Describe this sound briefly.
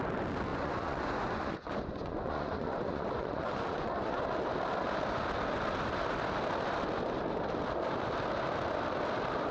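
Wind rushing over the camera's microphone in paraglider flight.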